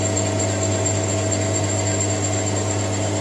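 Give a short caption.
Metal lathe running with a steady motor hum while turning a metal bar.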